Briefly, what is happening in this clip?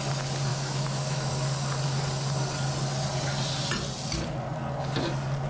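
Water running from a tap into a wok, a steady rushing splash, over a constant low hum of kitchen machinery.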